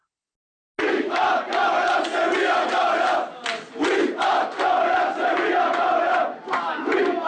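A dressing room full of footballers chanting and singing together in celebration, many loud male voices in repeated phrases, recorded on a phone. It starts suddenly about half a second in, with brief breaks between phrases.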